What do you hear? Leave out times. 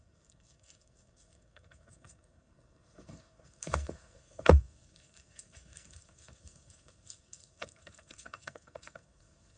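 Scattered light taps and ticks with a few louder knocks.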